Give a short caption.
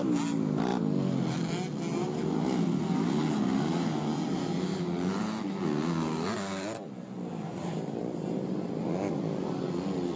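Dirt bike engines revving hard, their pitch rising and falling over and over as the throttle is worked.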